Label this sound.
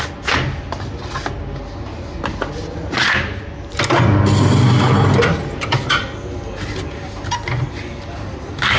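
core cutter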